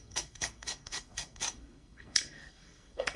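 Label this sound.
nail buffer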